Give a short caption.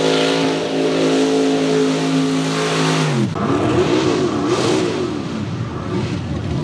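Mud racing truck's engine revving unevenly at low speed.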